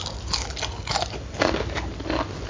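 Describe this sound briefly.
Chewing and crunching of crispy fried mushroom and raw vegetables, with sharp crackly bites that come in clusters between steadier chewing.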